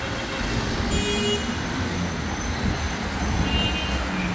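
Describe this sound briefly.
City street traffic.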